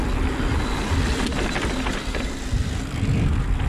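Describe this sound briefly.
Mountain bike descending a dirt trail at speed: continuous tyre and trail noise with rattling from the bike, and wind rushing over the chest-mounted camera's microphone as a low rumble.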